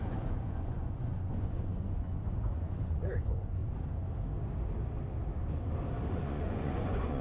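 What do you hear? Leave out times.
Steady low rumble of road and wind noise from the open back of a moving tuk-tuk, tyres running over city streets with traffic around.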